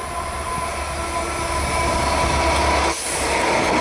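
Class 67 diesel locomotive with its two-stroke V12 engine humming low as it runs through with a freight of tank-container wagons, and a steady high squeal from the wheels. About three seconds in the sound cuts to the loaded container flats rolling past, louder, with the squeal still present.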